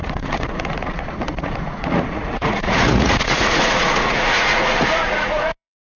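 Loud dashcam recording of a moving vehicle: engine and road noise with a constant rattle, which turns harsher and hissier about two and a half seconds in. It cuts off abruptly near the end.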